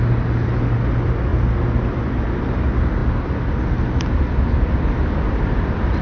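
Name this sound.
boat motor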